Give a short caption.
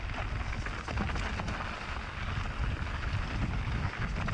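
Mountain bike riding down a dirt trail: wind rushing over the camera microphone, with the tyres and frame rattling over the rough ground.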